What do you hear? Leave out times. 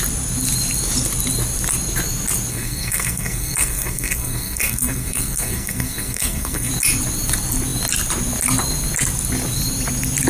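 Close-miked eating: crunching bites of crisp papad and chewing.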